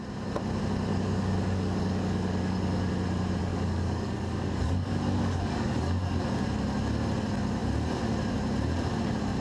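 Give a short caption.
Chevrolet S-10 pickup's engine running at a steady idle, heard from under the truck.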